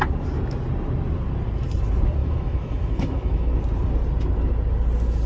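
Mercedes-Benz Actros truck's diesel engine running while the truck turns at low speed: a steady low rumble, with a few faint clicks.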